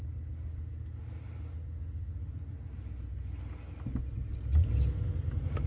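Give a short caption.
A low, steady rumble with a few sharp clicks scattered through it.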